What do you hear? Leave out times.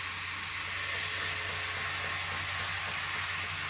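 Belt sander running with an axe's steel edge held against its abrasive belt: a steady grinding hiss over the low hum of the motor, fuller in two long stretches as the blade bears on the belt.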